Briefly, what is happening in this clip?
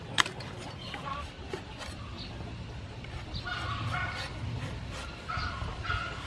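A cleaver chopping into a whole palm fruit on a wooden chopping board.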